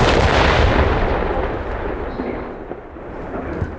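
A single large explosion: a sudden loud blast right at the start that rumbles and fades away over about three seconds.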